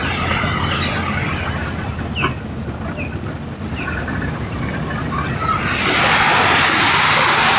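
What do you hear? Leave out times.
Sea surf washing up a sandy beach.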